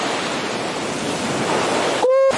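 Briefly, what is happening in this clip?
Sea surf washing onto a sandy beach, a steady rush with wind on the microphone.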